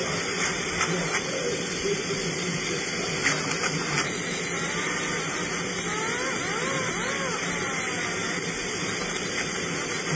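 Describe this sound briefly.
Laser marking machine engraving a metal dog tag, marking the black outline of a colour design.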